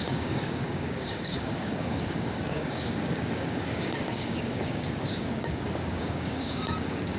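Small birds chirping in short scattered calls over a steady low background noise of the open harbourside, with a few faint clicks.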